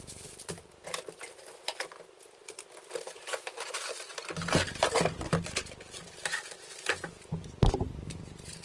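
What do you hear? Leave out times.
Unpacking noise: bubble wrap and plastic packaging crinkling and rustling, and cardboard box flaps scraping and knocking.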